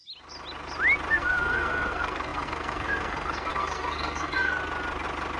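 Tractor engine running steadily with a fast, even low chugging, with a few birds chirping over it in the first half.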